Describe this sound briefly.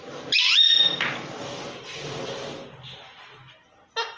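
Green parakeets squawking.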